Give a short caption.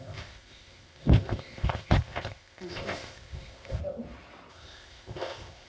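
Irregular thumps and knocks from a red rubber balloon being batted about and a handheld phone being jostled.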